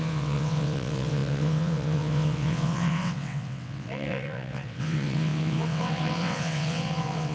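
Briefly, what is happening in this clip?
Engines of small pickup race trucks revving hard on a dirt-and-grass track.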